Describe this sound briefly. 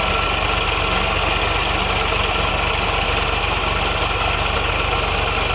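Powertrac Euro 45 tractor's three-cylinder diesel engine running steadily as it pulls a puddler and leveler through flooded paddy mud.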